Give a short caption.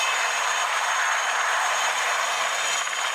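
Romanian Air Force IAR 330 Puma military helicopter flying close by: a loud, steady noise of its turbine engines and rotor, with a thin high whine running through it.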